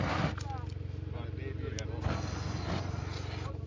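An aerosol can hissing briefly as it sprays flammable gas into a flat car tyre that is off its bead, then a sharp click and a longer hiss as the gas is lit to try to blow the bead back onto the steel rim; no bang follows, as the bead does not pop. A steady low hum runs underneath.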